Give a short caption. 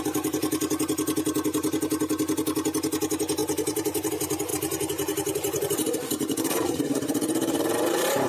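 Motorcycle engine through a short GP-style aftermarket racing exhaust, idling steadily.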